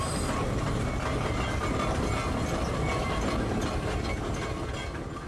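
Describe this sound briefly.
Steam roller on the move: its steam engine hissing and chuffing.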